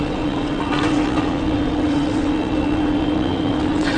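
Steady machine hum of laboratory equipment, holding one constant low tone with a faint even hiss behind it, and a brief soft rustle of handling about a second in.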